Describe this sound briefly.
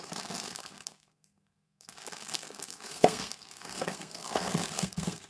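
Clear plastic packaging bags crinkling and rustling as they are handled and cut open with a utility knife, in stretches broken by short pauses.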